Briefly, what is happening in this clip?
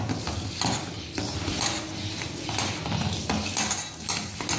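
A hand working a crumbly mung dal flour, sugar and ghee mixture in a stainless steel bowl: irregular scraping and rustling of the crumbs against the steel, with frequent sharp clicks of metal on the bowl.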